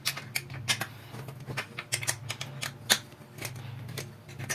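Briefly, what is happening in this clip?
Allen key clicking and scraping against the screw heads and steel roller bracket of an IKEA PAX sliding door as the screws are turned.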